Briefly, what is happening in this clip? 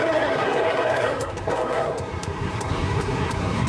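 CSX freight train passing close, led by GE diesel locomotives: steady low engine rumble with a pulsing beat and rapid wheel clicks. The lead unit's multi-note air horn sounds over it.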